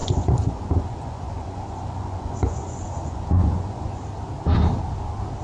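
Light knocks and clicks, then two dull thumps about a second apart near the middle: handling of the PCP air rifle between shots, with no shot fired.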